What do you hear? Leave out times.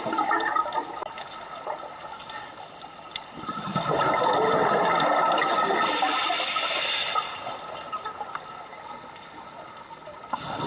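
Scuba diver breathing through a regulator underwater.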